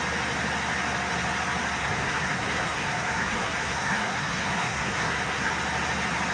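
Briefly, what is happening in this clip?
Perkins 2306 six-cylinder diesel generator engine running steadily at constant governed speed under load, about 260 A per phase at 400 V and 50 Hz. The engine has been rebuilt after a water-mixing fault and holds a steady note.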